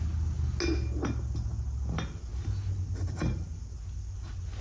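Light metallic clinks as a piston ring is pushed down into a Honda Foreman 450's cylinder bore to check its end gap. The two sharpest come about a second in and at about three and a half seconds, with a low steady hum underneath.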